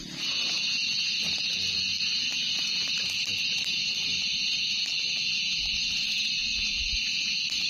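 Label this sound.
insects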